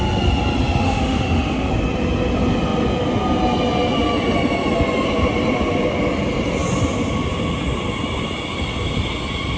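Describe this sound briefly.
Transilien electric multiple unit rolling past close by: a steady heavy rumble of wheels on rail, with several high whining tones that slowly fall in pitch.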